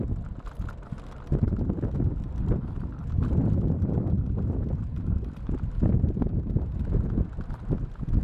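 Wind buffeting the microphone of a camera riding along on a moving bicycle: an uneven low rumble, broken by scattered knocks and rattles from the bike over the path.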